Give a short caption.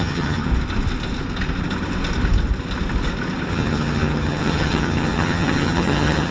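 Rice combine harvester engine running steadily under wind rumble on the microphone.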